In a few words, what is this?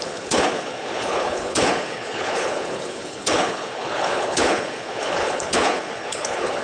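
pistol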